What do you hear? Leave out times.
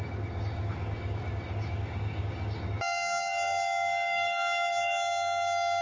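Pakistan Railways HGMU-30 diesel-electric locomotive idling with a steady low drone.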